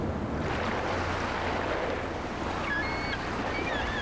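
Water washing in a steady rush that swells up about half a second in, with short, high bird calls over it in the second half.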